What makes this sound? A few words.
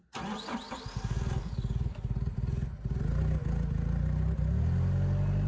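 forklift engine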